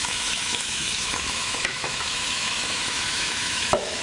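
Cubes of paneer cheese frying in hot ghee in a pot: a steady sizzle with small crackles as they brown. A single sharp knock near the end.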